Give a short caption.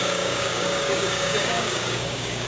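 Dental lab model trimmer running, its grinding wheel cutting a plaster model with a low hum and hiss.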